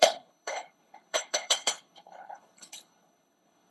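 Metal spoons clinking against a glass jar as sauce is scooped out: a quick run of bright, ringing clinks about a second in, then a few fainter taps.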